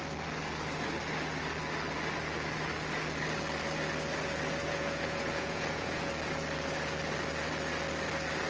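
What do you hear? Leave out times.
WDM-series diesel-electric locomotive engine running steadily at close range, a loud even drone with a deep throb.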